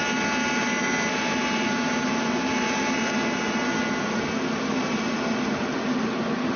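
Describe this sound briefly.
TIG welding arc from an AHP AlphaTIG 200X at about 105 amps, burning steadily: an even hiss with a faint steady high tone and a low buzz underneath.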